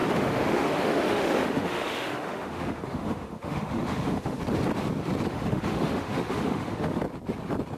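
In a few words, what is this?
wind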